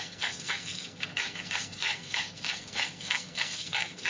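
Hand-twisted pepper grinder grinding black peppercorns in a quick, even run of rasping strokes, about three or four a second, stopping just before the end.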